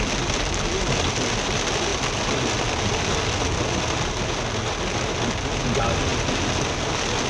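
Heavy rain on a moving car, heard from inside the cabin: a steady hiss of rain on the windscreen and roof and tyres on the wet road, with a low rumble beneath.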